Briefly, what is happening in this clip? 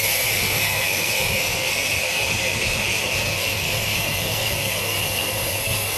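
Small benchtop lathe running steadily with a low motor hum as its cutter turns down a small wooden rod.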